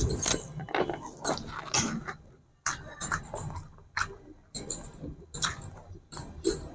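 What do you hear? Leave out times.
A person eating rice by hand.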